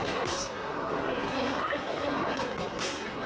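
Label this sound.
focus mitts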